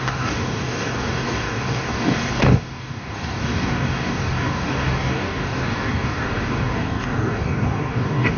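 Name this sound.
car door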